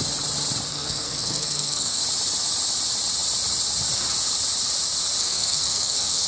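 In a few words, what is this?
insects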